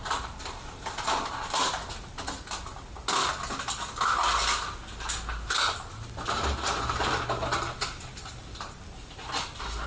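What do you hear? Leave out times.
An HO slot car being unboxed: irregular sharp clicks and snaps of its packaging being handled and opened, with short stretches of rustling.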